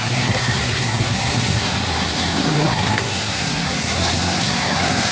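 Demolition derby car engines running loudly with a steady low drone, which eases a little about one and a half seconds in.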